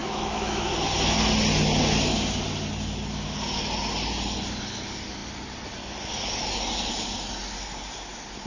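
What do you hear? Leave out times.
Road traffic passing close by.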